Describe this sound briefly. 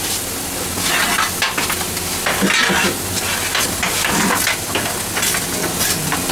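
Fireman working the coal fire in a steam locomotive's firebox: a steel fire iron scraping and rattling through the burning coal at the open firedoor.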